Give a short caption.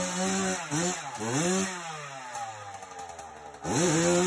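Two-stroke engine of a 1984 Yamaha YZ80, a liquid-cooled 80cc single, revving in quick repeated blips of the throttle.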